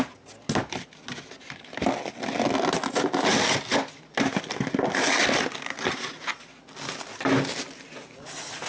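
Plastic wrapping crinkling and crackling as a box is unwrapped and handled, in irregular bursts, with a few sharp knocks.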